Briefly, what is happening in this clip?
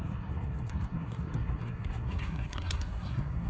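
A tabby cat crunching dry kibble: a quick run of small sharp crunches over a steady low rumble.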